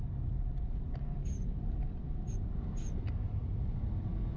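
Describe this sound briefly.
Interior noise of a 2005 Subaru Legacy 2.0 turbo AWD at track speed: its turbocharged flat-four engine running along with a heavy, steady rumble of wind and tyres on the road.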